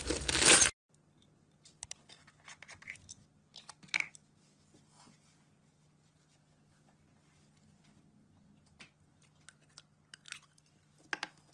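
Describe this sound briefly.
Iceberg slime with a dried crust crunching and crackling under pressing hands, a dense run of crisp crackles.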